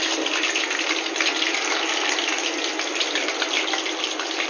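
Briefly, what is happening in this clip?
Chicken pieces deep-frying in hot oil in a wok: a steady sizzle, dotted with many small crackles and pops.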